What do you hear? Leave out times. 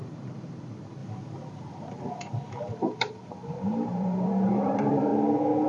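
Cabin sound of a 1987 VW Fox's 1.6-litre carburetted four-cylinder engine pulling the automatic car up a steep hill.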